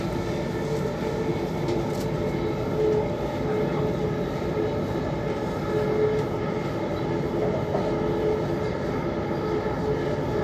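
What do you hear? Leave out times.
Delhi Metro electric train running at speed, heard from inside the carriage: a steady rumble of wheels on rail with a constant humming tone over it.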